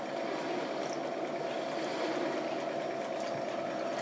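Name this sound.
fork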